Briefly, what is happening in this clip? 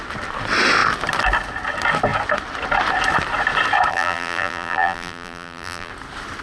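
Footsteps and legs brushing through tall dry grass and weeds.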